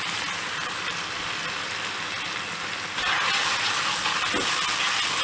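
Gochujang-and-ketchup sauce sizzling in a hot frying pan, the steady hiss growing louder a little past halfway. There are a couple of light knocks near the end.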